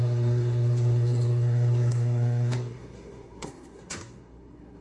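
Metal lathe running with a steady low motor hum as it turns a rifle barrel for chambering with a reamer. The hum stops suddenly a little under three seconds in. Two sharp metallic clicks follow about half a second apart.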